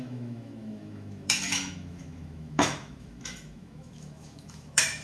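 A metal spoon clinking against a ceramic bowl and a glass dish while dressing is spooned onto chopped salmon: a handful of sharp clinks spaced out, two close together near the end, over a faint steady low hum.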